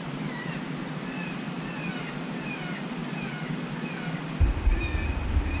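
Predator call sounding cottontail rabbit distress: a string of short, thin squeals, two to three a second, most dropping in pitch. About three-quarters of the way through, a low rumble comes in.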